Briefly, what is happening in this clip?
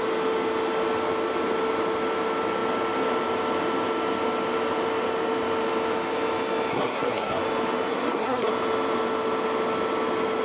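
Bissell PowerBrush upright carpet shampooer running steadily over carpet: a loud, unchanging motor whine over a rushing suction noise.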